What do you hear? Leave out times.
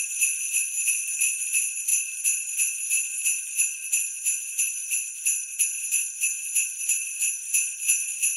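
Sleigh bells shaken in a steady rhythm, a bright jingling with no other instrument.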